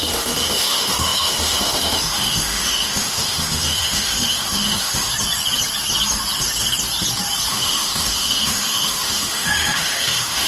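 Insects chirping outdoors, short trilled chirps repeating at about two a second over a low background hiss.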